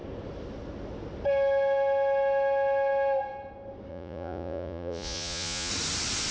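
VL10 electric locomotive horn sounding one loud, steady note for about two seconds, starting a little under one and a half seconds in. About four and a half seconds in, a hiss of released air from the train's pneumatic system follows for about two seconds.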